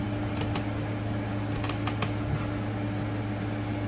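A few light clicks of small plastic toy-crib parts being handled and pressed together, mostly in the first half, over a steady low hum.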